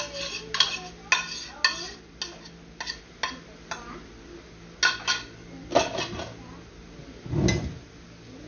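Metal spoon scraping and clinking against a plastic bowl as salad dressing is spooned out, in a quick string of clicks and scrapes. About seven and a half seconds in comes a louder, deeper thump as the bowl is set down on the counter.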